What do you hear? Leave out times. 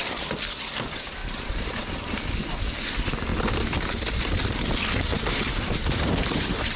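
Mountain bike ridden down a wet, muddy woodland trail: steady wind rush over the microphone, with the tyres rolling through mud and the bike rattling over roots in frequent short knocks and clicks.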